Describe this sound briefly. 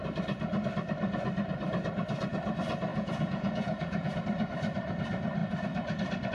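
Steam-hauled passenger train passing behind LMS Black Five 4-6-0 No. 45212: the coaches' wheels click over the rail joints above a steady rumble.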